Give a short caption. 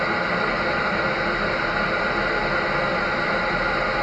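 Electric dryer running steadily: an even rush of air over a constant motor hum with several fixed tones.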